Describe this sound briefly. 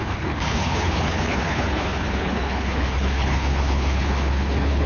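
Road traffic: cars and trucks running past.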